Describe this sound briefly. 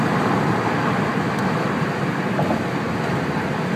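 Steady road and engine noise of a car driving at freeway speed, heard from inside the cabin.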